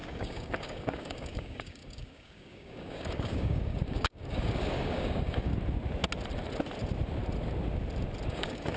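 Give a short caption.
Wind buffeting the camera microphone over the rattle and jolts of a mountain bike riding fast down a rocky forest trail.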